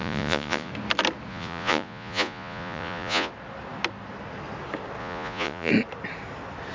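A metal hive tool knocking and scraping at the edge of a polystyrene hive lid, giving a series of sharp, irregular clicks over a low steady hum.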